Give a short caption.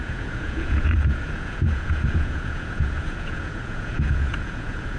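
Tractor engine running steadily at idle, with a few dull thumps from someone moving around and handling the stuck ATV.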